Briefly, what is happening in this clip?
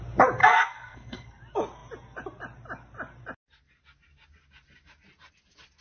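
A dog barking.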